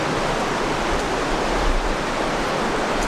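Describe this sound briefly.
Mountain river rushing through a rock gorge, a steady noise of water throughout.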